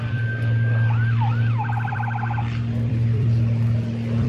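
A steady, loud, low engine drone from an aircraft piston engine running. Over it, in the first seconds, a long high whistle rises slowly, then come a few quick falling swoops and a short rapid warbling trill.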